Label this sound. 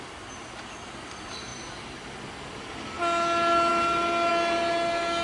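train horn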